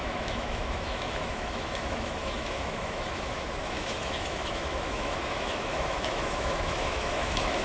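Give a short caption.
Steady rolling noise of a bicycle ridden along an asphalt path, with faint light ticks scattered over it.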